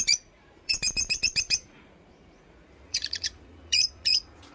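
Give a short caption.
Caged lovebirds calling in short, high-pitched chirps, some single and some in quick clusters.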